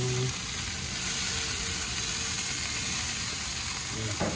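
Amberjack steaks and a whole amberjack sizzling on the hot grates of a gas grill, a steady hiss, with a brief voice near the start.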